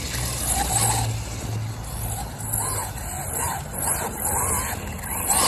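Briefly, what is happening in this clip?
Wltoys 104001 RC truck on 6S LiPo power driving on rough grass, its electric motor and gears whining up and down in pitch as the throttle is worked.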